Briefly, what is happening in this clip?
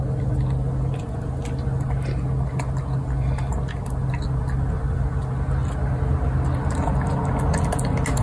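A cat crunching dry kibble from a ceramic bowl: irregular small crunches and clicks as it chews, over a steady low hum.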